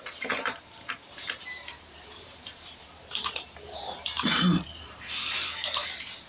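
Scattered light clicks of a computer mouse, with one louder, short cough about halfway through.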